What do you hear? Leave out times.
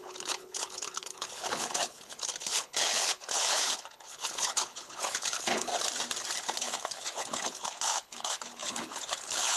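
Aluminium foil crinkling and crackling in irregular bursts as it is peeled and crumpled off a hardened slab of spruce pitch (resin) that is sticking to it.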